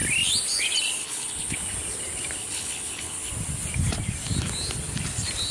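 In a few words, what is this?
hoe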